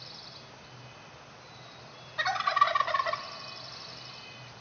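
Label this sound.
turkey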